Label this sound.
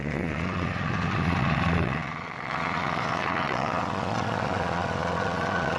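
riding mower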